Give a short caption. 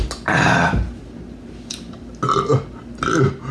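A man gagging and retching with burp-like throat noises at the foul taste of a Bean Boozled jelly bean.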